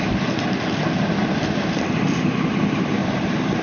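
Steady low rumbling noise.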